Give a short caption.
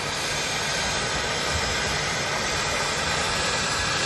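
Radio-controlled scale Alouette II helicopter hovering low, its drive and rotor making a steady, dense whine over a low rumble.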